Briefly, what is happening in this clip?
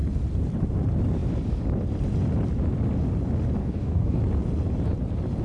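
Wind buffeting the camcorder microphone.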